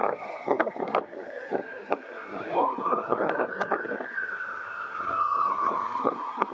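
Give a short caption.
A siren wailing: a falling tone.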